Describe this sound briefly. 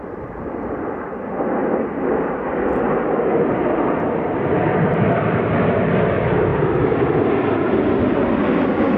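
F/A-18F Super Hornet fighter jets flying over in formation, their twin turbofan engines giving a loud, steady jet roar whose pitch sweeps down and back up as they pass.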